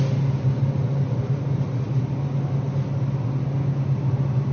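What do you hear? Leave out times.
A machine running steadily with a low hum, with a few short clicks over it.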